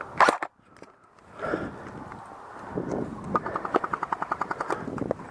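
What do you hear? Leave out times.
Airsoft guns firing.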